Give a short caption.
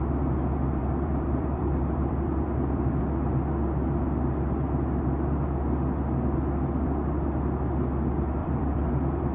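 Steady cabin noise of a Boeing 737-900ER at cruise: an even rush of airflow and engine drone from its CFM56-7B turbofans, strongest in the low range with a constant deep hum.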